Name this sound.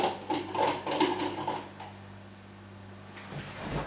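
blender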